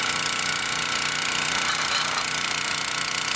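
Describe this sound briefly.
Jansen HS-22A62 log splitter's 6.5 PS single-cylinder OHV petrol engine running steadily, driving the hydraulic pump. Its note shifts several times as the splitter works.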